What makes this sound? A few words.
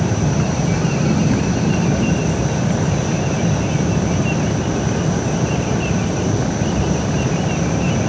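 golf club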